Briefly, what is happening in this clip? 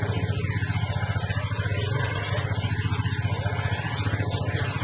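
Yamaha FZ25's 249 cc single-cylinder engine idling steadily through its stock exhaust, with an even low pitch and no revving.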